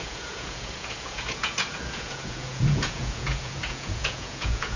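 Computer keyboard keys clicking in an irregular run of keystrokes while someone types a console login, with one heavier knock about three seconds in.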